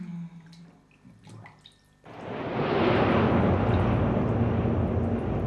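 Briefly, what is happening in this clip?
Bathwater in a tub: faint drips and small splashes.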